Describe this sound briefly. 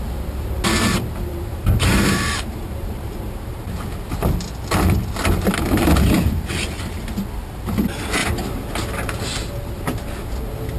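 Hand work on an old car body being stripped for parts: scattered metal knocks and clunks.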